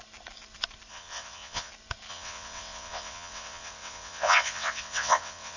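Small splashes and sharp taps of water against a waterproof action-camera housing held at the surface, a few single taps first, then a louder quick cluster about four and a half seconds in as the camera dips under.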